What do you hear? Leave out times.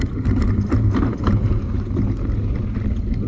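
Continuous low rumble and wind on the microphone from a moving ride, with steady humming bands and scattered sharp knocks and rattles throughout.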